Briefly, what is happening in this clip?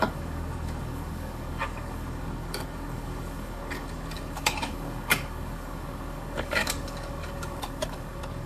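Bolts and nuts being fitted to a 3D-printed plastic pulley on a mini bike's rear wheel: scattered clicks and knocks of hardware being handled.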